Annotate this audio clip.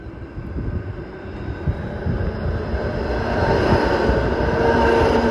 Soundscapes > Urban
Tram passing Recording 15
Rail, Trains, Tram